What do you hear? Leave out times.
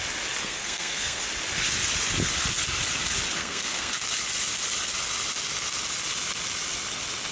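Steak sizzling loudly in a hot frying pan over a burning birch log.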